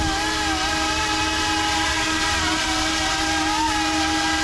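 YuXiang F09-S RC helicopter's electric motor and rotors running in low flight: a steady whine whose pitch wavers slightly as it holds position.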